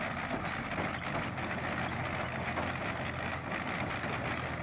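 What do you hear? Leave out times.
Tractor's diesel engine running steadily under load, powering a chain trencher whose digging chain churns through the soil as it cuts a trench.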